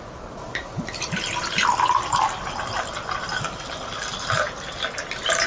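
Sake poured from a glass bottle into a cup, splashing and gurgling from about a second in until just before the end.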